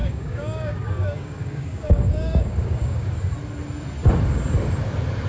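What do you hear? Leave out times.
Jet engine mounted on a golf cart running with a high turbine whine, letting out sudden loud bursts of flame from its exhaust several times.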